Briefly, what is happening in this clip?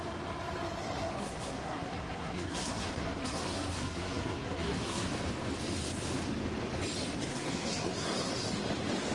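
Canadian Pacific diesel locomotives sounding their horn in a run of blasts as they approach and pass, the last few blasts short.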